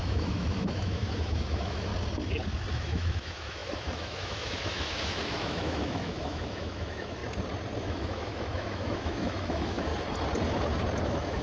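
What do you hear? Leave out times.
Running noise of a narrow-gauge train, sped up fourfold: a steady rushing with many quick clicks.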